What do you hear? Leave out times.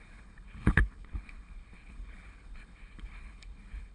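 Mountain bike rolling over a leaf-covered dirt singletrack: a steady rumble of tyres on ground and leaves, broken by about seven sharp knocks and rattles as the bike hits bumps.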